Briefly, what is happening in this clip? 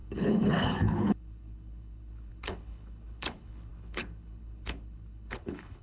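Glossy slime mixed with clay being squeezed, pressed and folded by hand.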